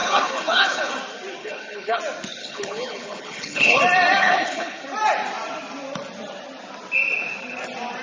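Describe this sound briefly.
Players calling out and chattering in a large indoor hall, punctuated by sharp knocks of a futsal ball being kicked and struck on the court.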